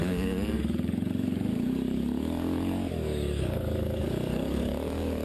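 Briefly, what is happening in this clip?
500cc classic motocross bike engine under hard riding, heard from onboard, its pitch rising and falling over and over as the throttle is opened and shut.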